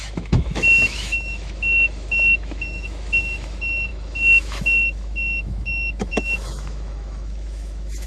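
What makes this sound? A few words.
car chime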